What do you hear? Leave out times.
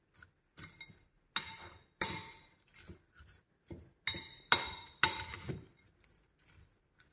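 Metal utensils clinking against a ceramic bowl while tossing a salad: irregular sharp clinks, each with a short ring.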